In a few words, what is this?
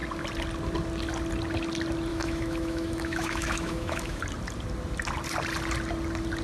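pool water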